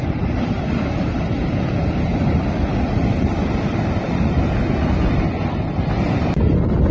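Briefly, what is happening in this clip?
Loud wind noise on the microphone over surf breaking on a beach.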